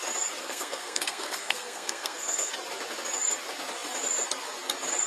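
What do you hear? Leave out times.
A baby monkey eating a banana, with scattered soft clicks and smacks from its mouth.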